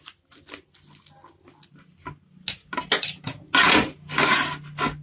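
Crisp dosa crackling and crunching as it is cut with a knife and broken apart by hand on a plate. A few faint clicks come first, then a run of sharp crackles about three seconds in, with the longest and loudest crunches near the middle of that run.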